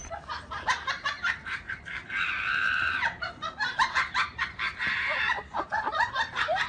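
A person laughing with high-pitched squeals, over rapid scratching and knocks from a cat's claws scrabbling on wooden wardrobe doors.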